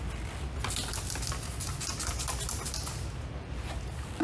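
Quick run of light clicks and rustles from small items being handled for about two seconds, then a single thump near the end, over a steady low hum.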